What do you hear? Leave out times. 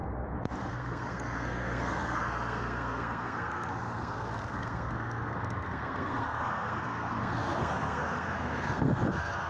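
Outdoor road noise heard while riding along a roadside: wind rumbling on the microphone, and cars and vans passing.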